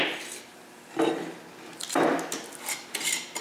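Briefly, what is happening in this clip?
Sharp clinks and clatter of steel pliers against glass mason jars and metal jar lids on a wooden workbench as fuel-line pieces are pulled out of the jars.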